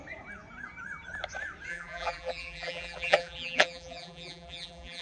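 Birds chirping and calling, with a run of quick wavering notes in the first two seconds. A few sharp clicks and knocks come from handling a toy tractor's wheel and axle, the loudest two close together about three and a half seconds in.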